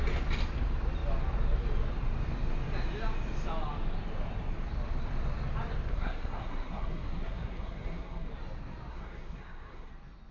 Linsen N. Rd., Taipei City - on the Road
Walking on the Road, Environmental sounds, Traffic Sound, Binaural recordings, Zoom H4n+ Soundman OKM II
Taipei City, Taiwan, 6 February 2014